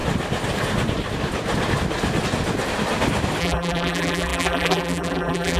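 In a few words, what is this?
steam train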